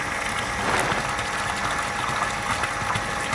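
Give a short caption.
Garden pond water bubbling up steadily at the surface from a submerged pump outlet, a continuous gurgle.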